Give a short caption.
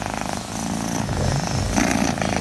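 Scottish Fold cat purring faintly while its head is stroked; the low purr swells and fades in slow waves.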